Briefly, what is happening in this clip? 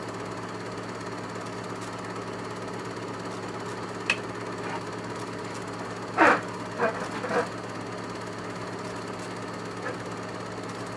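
Steady mechanical whir and hum of a film projector running, typical of a silent home-movie reel played back.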